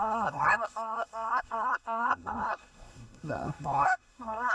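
Canada goose calls blown in quick succession to work an approaching flock: about eleven short honks and clucks, each breaking from a low note up to a high one, with a brief pause about three seconds in.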